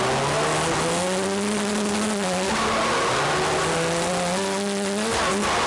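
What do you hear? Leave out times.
Drift car engine revving hard in three long climbs with a short drop between each, over tyres squealing and skidding as the car slides.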